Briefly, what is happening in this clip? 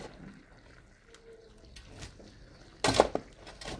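Shovel scraping and digging into stony earth in a few short strokes.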